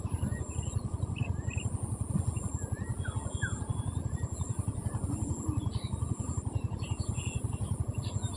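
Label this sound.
bird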